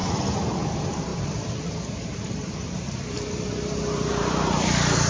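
Motor vehicle engine noise from road traffic: a steady low engine rumble that swells near the end, with a faint steady whine appearing partway through.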